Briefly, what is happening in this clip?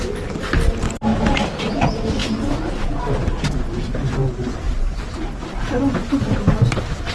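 Indistinct chatter of people close by, with footsteps on stone paving and stone steps.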